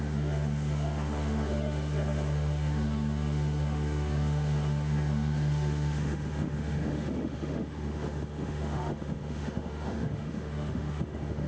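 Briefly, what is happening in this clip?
Small boat's outboard motor running at a steady speed.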